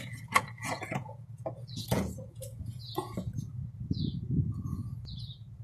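Birds chirping in short high calls, over a low steady hum. In the first few seconds there are several sharp clicks and knocks, and a brief rushing noise comes near the end.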